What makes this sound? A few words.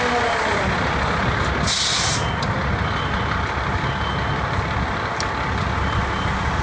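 fire truck siren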